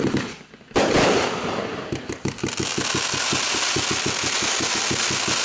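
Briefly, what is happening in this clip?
Sky Painter 'Stink Eye' 140-shot 500-gram fireworks cake firing.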